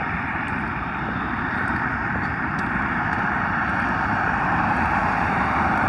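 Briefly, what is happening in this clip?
Road traffic passing on a multi-lane road.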